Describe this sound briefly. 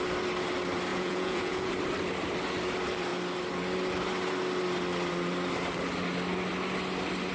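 Jet ski engine running steadily at towing speed, pulling a water skier, over the rush of water in its wake.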